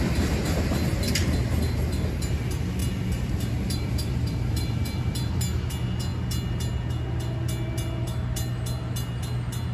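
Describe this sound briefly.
Freight train cars rolling through a grade crossing.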